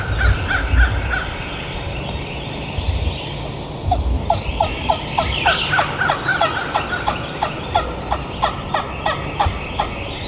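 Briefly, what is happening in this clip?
Eastern wild turkey gobbling several times in rapid rattling bouts, with other birds singing high and sweeping calls in between.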